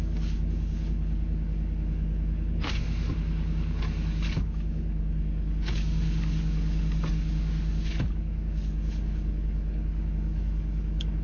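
A 6.6 L L8T gas V8 with a GM Borla exhaust idling steadily just after a cold start, heard from inside the truck's cab. A few clicks and a short stretch of rushing noise come between about two and eight seconds in.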